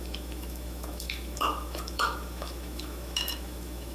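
Close-miked eating sounds: a few short, wet mouth smacks while biting and chewing a sauce-soaked boiled potato. The two loudest come about a second and a half and two seconds in, over a steady low hum.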